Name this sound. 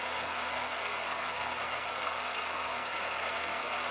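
machine noise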